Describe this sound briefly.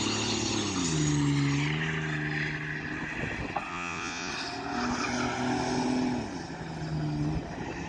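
2003 GMC Sonoma pickup doing donuts: the engine revs up and down in repeated surges while the rear tires spin and squeal on the asphalt.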